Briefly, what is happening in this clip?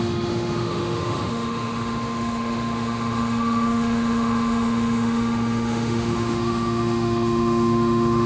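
Hydraulic power unit of a steel baler shear running at a standstill: the electric motor and hydraulic pump give a steady hum with a few whining tones over a rushing noise.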